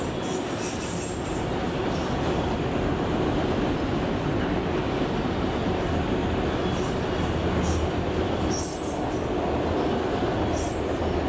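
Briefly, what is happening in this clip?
Freight train of enclosed autorack cars rolling past close by: a loud, steady rumble and clatter of steel wheels on rail.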